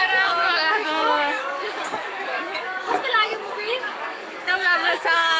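Several voices talking over one another: the chatter of a crowd of people, with the voices dipping a little in the middle and growing louder again near the end.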